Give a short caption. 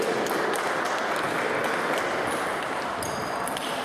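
Table tennis ball clicking off bats and bouncing on the table in a fast rally.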